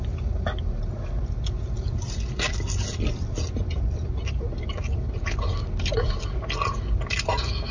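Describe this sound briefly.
Close-up mouth sounds of someone eating fried food, chips and a fried chicken burger: soft chewing with scattered small crunches and wet mouth clicks throughout, over a low steady hum.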